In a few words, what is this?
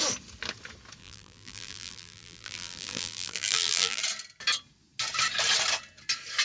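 dishes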